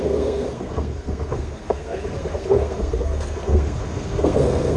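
Wind buffeting the microphone and water rushing along the hull of a J/105 sailboat under way, with a few scattered clicks and knocks from the deck.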